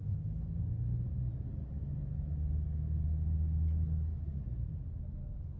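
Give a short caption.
Slow street traffic.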